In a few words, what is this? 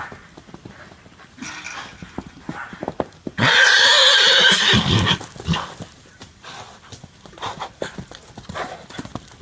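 horse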